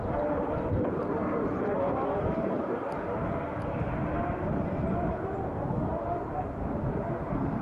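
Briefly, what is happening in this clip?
Two drift cars running in tandem, their engines revving hard and rising and falling in pitch again and again as they slide, with tyres squealing underneath.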